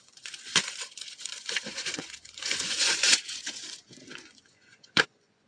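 Packaging on a Blu-ray case crinkling and tearing as it is handled and pulled open, busiest about three seconds in, then one sharp click about five seconds in.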